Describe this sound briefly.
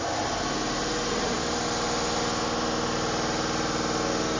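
An Osaka Metro 30000-series subway train standing at the platform, its onboard machinery running: a steady hiss that starts suddenly.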